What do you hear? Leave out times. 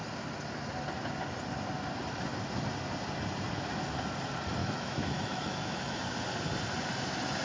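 Caterpillar D10N dozers and 651E scrapers working together on an earthmoving cut.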